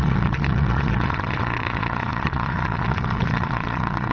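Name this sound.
model airplane engine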